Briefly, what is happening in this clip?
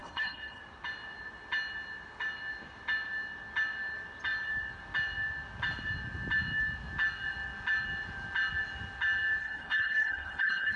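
A bell rings in an even, steady rhythm as a Coaster commuter train pulls into the station.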